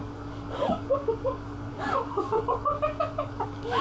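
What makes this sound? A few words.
laughter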